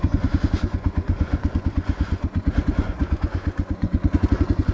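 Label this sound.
motorcycle engine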